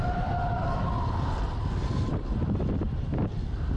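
Wind rushing over the microphone of a handlebar-mounted camera on a fast-moving bicycle. Over it comes a long, high, held tone that rises slightly and then falls over about two seconds, and two knocks follow in the second half.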